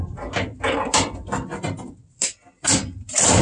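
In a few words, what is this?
hand tools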